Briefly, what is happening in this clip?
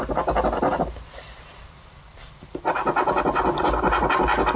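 A coin scratching the coating off a paper lottery scratchcard: four bursts of rapid back-and-forth strokes.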